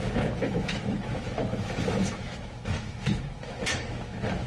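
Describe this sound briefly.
Irregular clicks, knocks and light clatter of household items being handled by hand, over a steady low hum.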